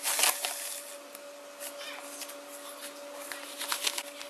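Table salt being poured into a plastic tub around two eggs: a grainy hiss in a few bursts, the loudest about half a second in, over a steady low hum.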